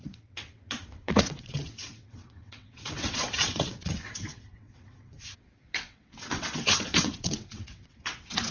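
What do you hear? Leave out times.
A cat batting and chasing a small yellow rubber bird toy across a wooden floor: irregular taps, clicks and short scuffling bursts as the toy skids over the boards and the cat's paws scrabble after it.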